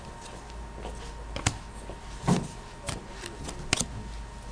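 Hockey cards being handled: a few light clicks and taps, the loudest a soft knock about halfway through, over a steady low hum.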